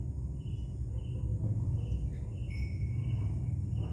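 A chirping insect repeating short high chirps, about three every two seconds, over a low steady hum. A brief thin whistle-like tone sounds about three seconds in.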